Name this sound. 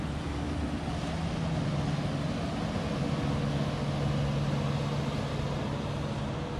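waves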